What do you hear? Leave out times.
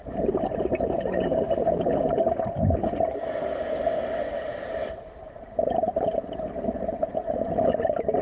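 Scuba diver breathing through a regulator underwater: long bubbling rushes of exhaled air alternate with shorter hissing inhalations that carry a thin high whistle, about five breaths in a slow steady rhythm.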